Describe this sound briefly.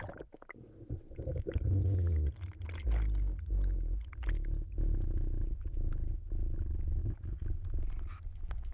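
Camera housing plunging into the sea and sinking, heard through a GoPro Hero 3's waterproof case: heavy low rumbling and gurgling of water rushing past.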